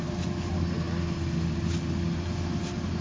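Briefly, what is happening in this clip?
Kubota DC93 combine harvester with a DC95 header running steadily while it cuts rice, its diesel engine giving a constant low hum with a steady higher drone above it.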